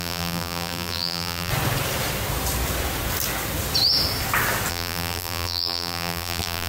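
Short, high chirping calls that rise quickly in pitch, one every second or two, over a low outdoor rumble.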